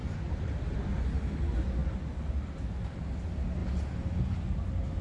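Steady low rumble of downtown street traffic, with a faint steady hum above it.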